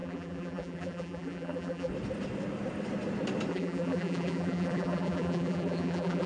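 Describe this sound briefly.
Miniature railway train with a long rake of coaches running past.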